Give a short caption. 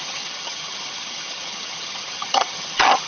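A run of sharp clicks, taps and crackles as hands work a Swiss Army knife on a wooden spear shaft under a crinkling plastic sheet.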